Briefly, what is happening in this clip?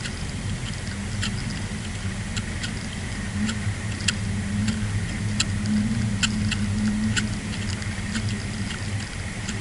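Underwater sound from a Water Wolf camera towed through the water at about 2.5 knots.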